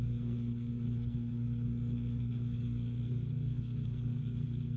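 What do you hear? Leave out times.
A ski boat's engine running steadily at towing speed, with water and wind noise.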